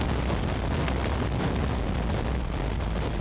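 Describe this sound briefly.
Vintage Fiat race car at racing speed, heard from inside the open cockpit: the engine running hard under heavy wind buffeting on the microphone.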